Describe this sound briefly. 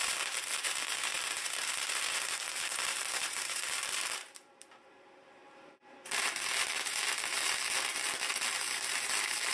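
Wire-feed arc welder laying weld beads on the cracked sheet-steel horn of a Thunderbolt 1003 siren, a steady loud crackle of the arc.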